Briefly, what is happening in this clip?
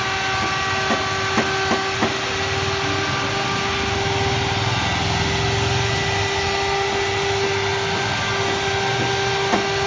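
Electric hand router running steadily as it cuts grooves into wood: a constant high motor whine over the hiss of the bit cutting.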